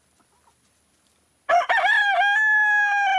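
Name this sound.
rooster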